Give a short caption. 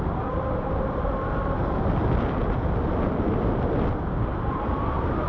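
Wind buffeting the microphone of an action camera held out from a tandem paraglider in flight.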